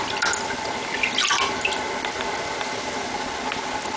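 Bleach poured from a glass measuring cup into a plastic tub of water: a sharp splash right at the start, a short burst of splashing about one and a half seconds in, then a few last drips falling into the water.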